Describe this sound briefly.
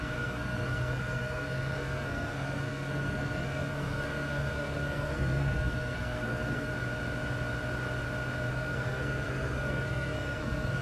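Lamborghini Gallardo Super Trofeo race car's V10 engine running steadily at low revs, heard from inside the cabin, as the car rolls at walking pace. A thin, steady high whine runs alongside it.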